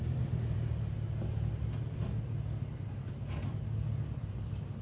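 Toyota FJ Cruiser's V6 engine running at a low, steady crawl as the truck climbs a rutted off-road trail. A few short high squeaks come over the drone, the loudest a little before the end.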